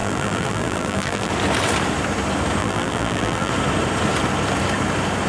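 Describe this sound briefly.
Inside a moving road vehicle: steady road and engine noise.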